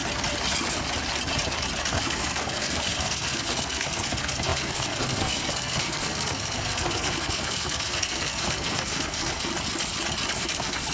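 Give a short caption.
Vintage stationary engine with magneto ignition running steadily, its twin flywheels turning while it belt-drives a small water pump.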